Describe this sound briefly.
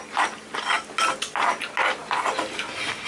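Chopsticks and a spoon clicking and scraping against a dark stoneware bowl while eating.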